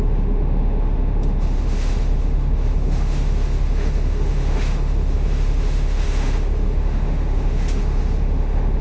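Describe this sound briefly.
Steady low rumble of a public bus's engine and tyres heard from inside the cabin while the bus is moving, with a few faint rattles.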